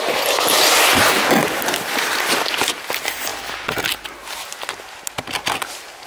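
Handling noise from a dropped camera: a close, dense rustle with several sharp knocks for about two seconds, then fainter scattered clicks and scuffs.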